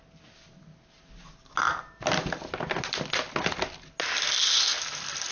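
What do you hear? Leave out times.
Knocks of a nonstick rice cooker inner pot and bags on a counter, dry white and brown rice grains poured into the pot with a rattling hiss.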